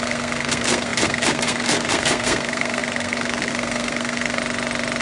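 Steady mechanical whirring with a rapid flutter, overlaid by a run of loud clicks about half a second in, cutting off suddenly at the end.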